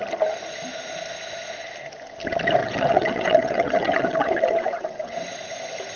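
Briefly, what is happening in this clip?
Scuba diver breathing through a regulator underwater.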